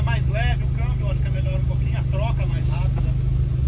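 Volkswagen Jetta driving, heard from inside the cabin as a steady low drone of engine and road noise, with faint voices over it.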